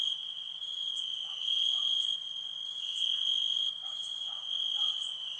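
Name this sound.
crickets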